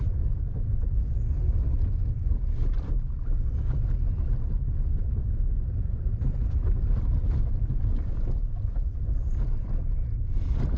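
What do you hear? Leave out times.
A vehicle driving along a forest road, a steady low rumble with a few brief knocks and rattles from bumps in the road.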